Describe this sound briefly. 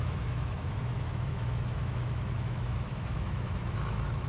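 Farm vehicle engine idling steadily close by, a low, even hum.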